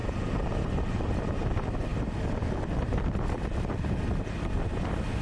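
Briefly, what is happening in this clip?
Wind buffeting the microphone of a moving camera: a loud, steady low rumble, with faint vehicle noise in it.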